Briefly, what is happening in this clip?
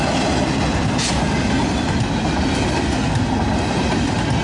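A freight train of empty double-stack intermodal well cars rolls past at speed, giving a steady loud rumble of wheels on rail with rattling cars.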